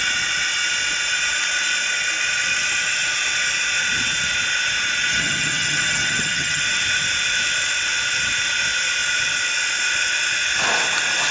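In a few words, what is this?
steam whistle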